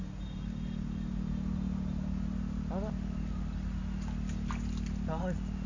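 Steady low drone of an engine running somewhere off, with a thin high whine held above it.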